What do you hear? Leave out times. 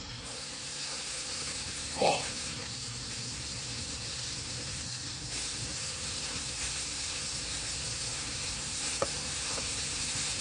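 Aerosol spray-paint cans hissing steadily as paint is sprayed onto the water in a hydro-dipping tub, two cans at once.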